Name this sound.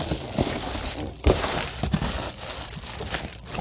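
foil insulation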